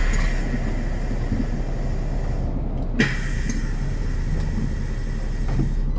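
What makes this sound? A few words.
bus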